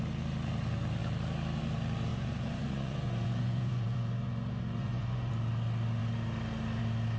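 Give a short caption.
Stand-on zero-turn mower's engine running steadily under load while cutting grass.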